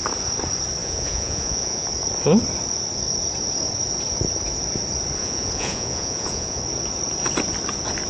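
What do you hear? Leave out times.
Night-time insect chorus: a steady, high, unbroken trill.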